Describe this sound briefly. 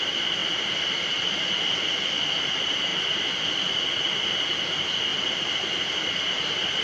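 A chorus of spring cicadas singing without a break, a steady high buzz that holds at one level throughout.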